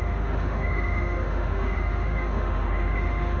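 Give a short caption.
Heavy earthmoving machine working.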